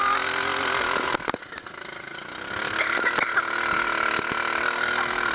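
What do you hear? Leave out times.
Off-road ATV buggy engine running under way.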